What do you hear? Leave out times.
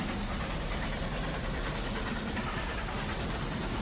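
Train running on rails.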